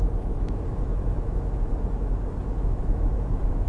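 Steady low road-and-tyre rumble with the hum of a 2.0-litre four-cylinder turbodiesel inside the cabin of a 2015 BMW 520d saloon cruising along. The ride is smooth, with no knocks or wheel-balance vibration.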